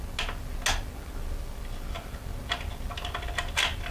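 A screw being hand-tightened into a T-nut on an aluminium frame: irregular small metallic clicks and ticks, with three sharper clicks, one about half a second in, one near a second in and one near the end.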